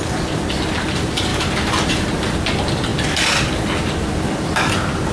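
Room tone with a faint steady hum and a few scattered small clicks and rustles, the most marked about three and four and a half seconds in.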